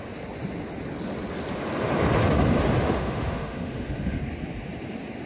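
Ocean surf washing onto a beach, with wind buffeting the microphone; a wave swells up and breaks about two seconds in, then the wash eases off.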